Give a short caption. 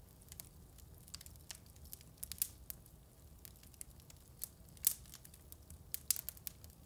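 Wood logs burning in a fireplace: a steady low rumble of flames with scattered crackles and sharp pops.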